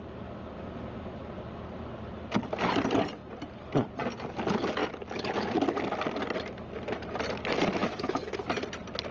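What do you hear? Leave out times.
Discarded household items being handled and rummaged through: repeated knocks, clatters and rattles in two long spells.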